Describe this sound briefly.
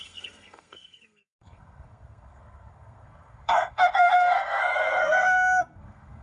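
Roosters crowing.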